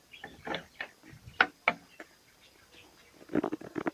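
Metal barrel bolt on a wooden coop door being slid open and the door handled: a string of light clicks and knocks, the sharpest about one and a half seconds in and a few more just before the end.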